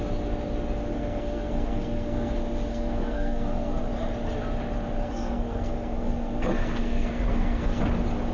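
Cabin noise of an SMRT C151 metro train slowing into a station: low rumble under a steady hum of a few constant tones, with a sharp clack about two-thirds of the way through.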